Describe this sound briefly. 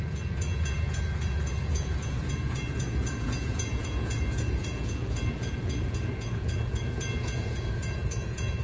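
Freight cars of a manifest train rolling through a grade crossing, a steady low rumble of wheels on rail, with the crossing signal's bell ringing in quick, even strokes over it.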